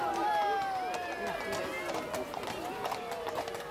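Horses' hooves striking the path in irregular clicks as a horse-drawn carriage passes, under a crowd's voices calling out in long drawn-out calls and chatter.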